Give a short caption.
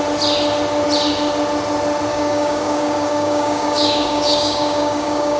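Steady electric hum from the silage bagging machine's motor unit running idle, one pitch with overtones. Pairs of short, high chirps falling in pitch cut in a few times.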